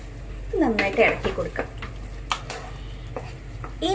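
A spatula stirring raw chicken pieces into thick curry gravy in a metal pan, with a few light clicks of the utensil against the pan in the second half.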